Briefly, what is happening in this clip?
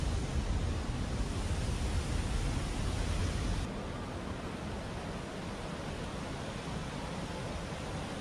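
Steady rushing roar of Wahclella Falls pouring into its plunge pool, heavy in the low end.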